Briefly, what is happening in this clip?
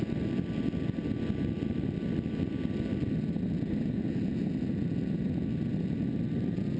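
Onboard sound of a Finwing Penguin RC foam plane in flight.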